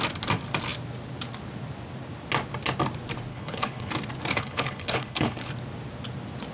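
Small Phillips screwdriver backing out the tiny screws of a laptop battery bracket: irregular light clicks and ticks of the driver tip in the screw heads and the small screws being handled, in little clusters.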